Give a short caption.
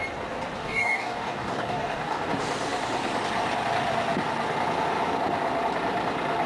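Diesel city bus running.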